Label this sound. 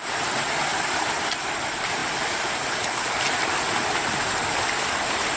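river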